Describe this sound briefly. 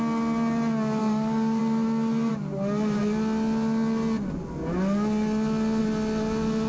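Arctic Cat Wildcat XX race UTV engine heard from inside the cab under race throttle.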